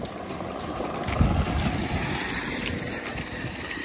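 Wind buffeting the microphone outdoors, a gusty rumble that is strongest about one and a half seconds in.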